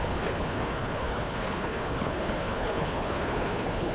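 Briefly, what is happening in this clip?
Jet engines of an Airbus A320 airliner running as it rolls down the runway just after landing, spoilers deployed: a steady, dense rush of jet noise with a thin high tone on top.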